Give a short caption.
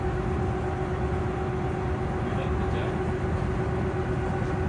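Electric bus traction motor whining at a steady pitch, heard from inside the cabin over a low rumble of road and body noise.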